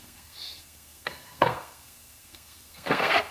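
Wooden boards being handled as one is pulled from a stack: a faint click, then a sharp wooden knock a little under one and a half seconds in, and a brief scraping rub of wood sliding on wood near the end.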